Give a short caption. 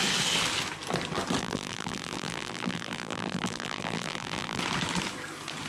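Plastic fish-transport bags rustling and crinkling as they are handled.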